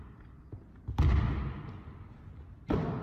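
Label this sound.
basketball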